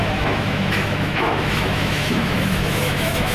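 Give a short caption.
Rubbing and short knocks from a refrigerator's inside being cleaned, its plastic shelves and freezer compartment handled by hand.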